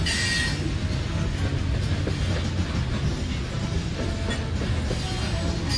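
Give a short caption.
Loaded coal hopper cars of a long freight train rolling past: a steady low rumble of wheels on rail, with short bursts of high wheel squeal several times.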